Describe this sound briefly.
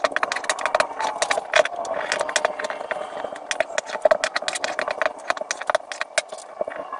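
Kitchen knife tapping and scraping against a plastic cutting board while slicing pork shoulder into strips: many faint, sharp ticks at irregular intervals.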